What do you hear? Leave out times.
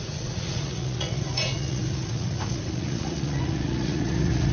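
Burger buns sizzling on a large flat iron griddle.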